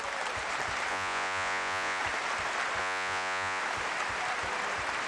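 Large seated audience applauding, coming up at once and holding steady.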